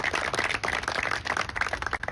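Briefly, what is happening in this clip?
A small audience applauding.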